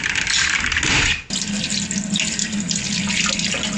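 Tap water running into a sink and splashing over a hand rinsing fresh basil leaves. A sharp knock comes about a second in, just before the steady flow.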